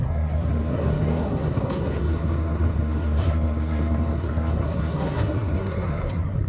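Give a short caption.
Motor of a portable rail-cutting carriage running steadily.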